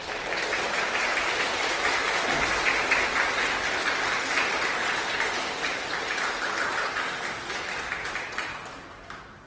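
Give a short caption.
Audience applauding. The clapping swells quickly to a full, steady level.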